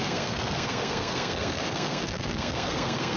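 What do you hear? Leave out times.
Sikorsky CH-53 heavy-lift helicopter hovering close overhead, its rotor and turbine engines running in a steady loud roar, with rotor downwash blowing across the microphone.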